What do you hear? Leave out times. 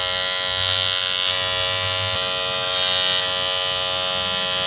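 Dr. Pen electric microneedling pen buzzing steadily as it works over the skin.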